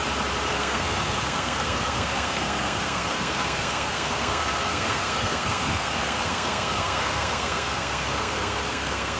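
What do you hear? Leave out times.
Mark VII Merchandiser in-bay automatic car wash running through its cycle: a steady rush of water spray with a constant mechanical whine.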